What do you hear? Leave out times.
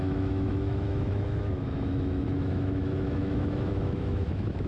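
Aprilia Tuono V4 1100's V4 engine at track speed, heard onboard over wind rush.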